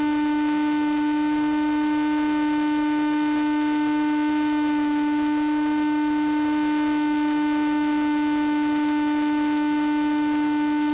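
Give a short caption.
Mini Skywalker's electric motor and propeller running at a steady drone.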